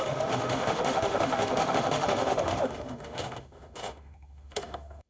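Electric sewing machine running at a steady speed, its needle stitching a zigzag through stretch fabric, for about three and a half seconds before it stops; a few soft clicks follow.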